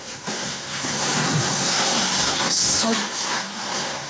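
Fabric rustling and handling noise as a jacket and backpack are put on close to the microphone.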